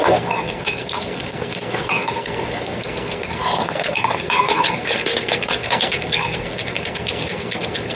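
Close-miked eating sounds: chopsticks clicking against the plate and pan. About three and a half seconds in, a mouthful of malatang noodles is taken and chewed.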